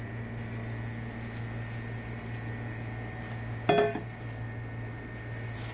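Stainless-steel cookware giving one sharp, ringing metallic clink about three and a half seconds in, and a lighter click near the end. A steady low hum runs underneath.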